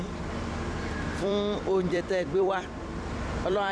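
A woman speaking in short phrases, over a steady low background hum.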